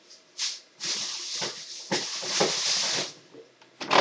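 Rustling and crinkling of shopping bags and packaging being rummaged through, mostly a stretch of about two seconds in the middle with a few small knocks.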